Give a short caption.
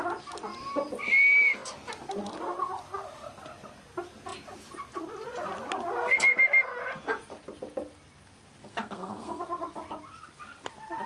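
A flock of gamefowl hens clucking and calling on and off, with four short, loud, high-pitched calls standing out.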